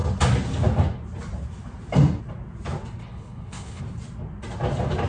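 Rummaging through an open refrigerator: packages and containers shifting and rustling, with one sharp knock about one and a half seconds in.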